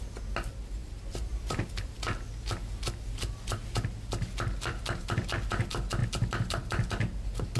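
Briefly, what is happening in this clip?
Knife chopping on a cutting board.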